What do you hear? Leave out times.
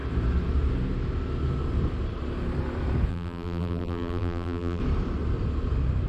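Yamaha Neo scooter riding along, its small engine running steadily under the rumble of road and wind, with a faint whine that slowly rises and falls in pitch as the speed changes.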